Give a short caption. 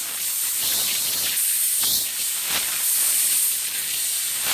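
Fiber laser tube cutting machine cutting a metal tube: a steady hiss from the cutting head.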